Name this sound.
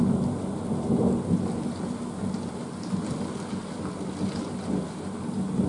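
thunder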